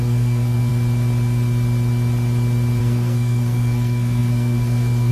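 Steady low electrical hum with a few faint higher tones above it, unchanging throughout; no other sound.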